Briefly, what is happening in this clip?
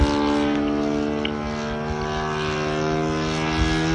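A Saito 125a single-cylinder four-stroke glow engine swinging a 16x6 APC propeller on an RC Christen Eagle II biplane in flight.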